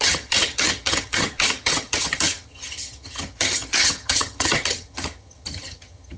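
Deck of tarot cards being shuffled by hand: a quick run of crisp card clicks and slaps, about four a second, thinning out near the end.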